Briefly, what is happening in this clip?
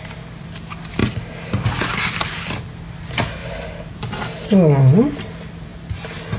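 Paper squares and a card box being handled and set down on a hard concrete worktop: scattered light taps, clicks and paper rustles.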